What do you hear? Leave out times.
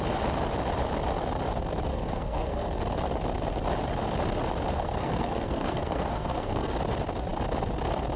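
Harley-Davidson touring motorcycle riding at a steady speed: the V-twin engine running under constant wind rush on the microphone.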